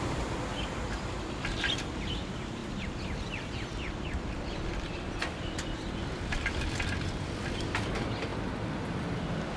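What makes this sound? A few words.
traffic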